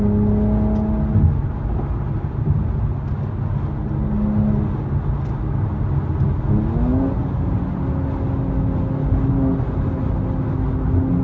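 Mercedes-AMG C43 engine and exhaust heard from inside the moving car: a steady drone that falls away about one and a half seconds in, then climbs in pitch as the car accelerates around six and a half seconds in and settles into a steady, higher drone. The exhaust note is the engine's own, with no sound played through the speakers.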